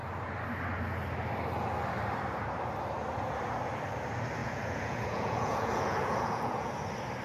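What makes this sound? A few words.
engine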